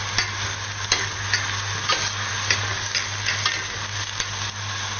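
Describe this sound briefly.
Chopped onions sizzling in hot ghee in a stainless steel pot while a spoon stirs them, scraping and tapping the pot in irregular clicks over the steady sizzle. The onions are just starting to soften, not yet browning.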